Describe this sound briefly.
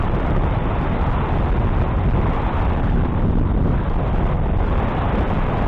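Loud, steady wind noise rumbling on the microphone of a camera carried on a moving bicycle.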